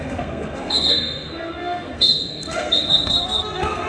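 Referee's whistle blowing three short, shrill blasts to start wrestling from the referee's position, the last two close together. Crowd chatter echoes in the gym underneath.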